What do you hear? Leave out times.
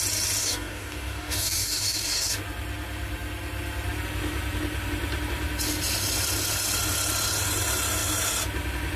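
Draper wood lathe humming steadily while a freshly sharpened woodturning gouge cuts a spinning wooden spindle.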